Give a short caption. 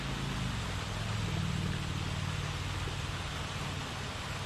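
Steady rushing hiss of a lake jet fountain's spray falling back onto the water.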